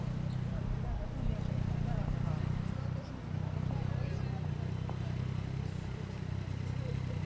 Soundscapes > Urban
LNDN SOUNDS 041
bustling, city, london, market, neighbourhood